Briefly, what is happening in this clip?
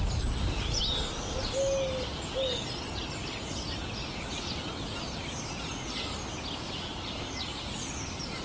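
Small birds singing and chirping on the riverbank.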